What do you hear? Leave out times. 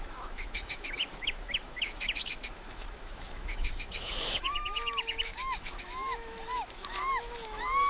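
Birds chirping and calling.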